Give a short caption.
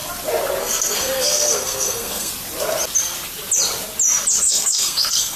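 Saffron finch (canário-da-terra) calling: scattered high chirps.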